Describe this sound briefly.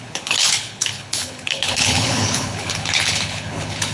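Hard butterscotch almond brittle snapping and cracking as hands break it into pieces, with shards clicking against a steel plate in quick irregular runs.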